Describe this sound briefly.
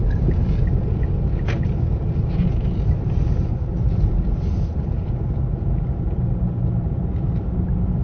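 Steady low rumble of a car's engine and tyres, heard from inside the cabin while driving slowly.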